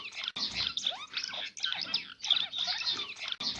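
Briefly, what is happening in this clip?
Male cut-throat finch singing: a dense, unbroken stream of short high chirps and buzzy warbles.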